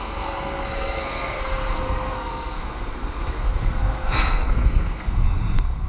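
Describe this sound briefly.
Brushed electric motor and propeller of a Super Cub LP radio-controlled model plane whining faintly overhead, its pitch slowly falling as it flies by, over heavy wind rumble on the microphone.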